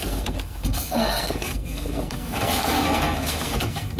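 Low rumble of a car running, heard inside the cabin, with a few light clicks and knocks.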